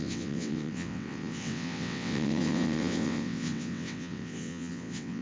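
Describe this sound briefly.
Hand grass shears snipping grass: a run of quick, sharp metallic clicks.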